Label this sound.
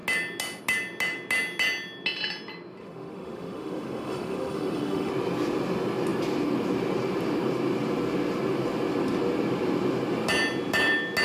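hammer on anvil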